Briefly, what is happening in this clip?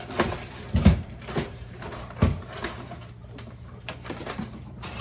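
Household handling noises: plastic and paper packaging rustling, with scattered clicks and knocks.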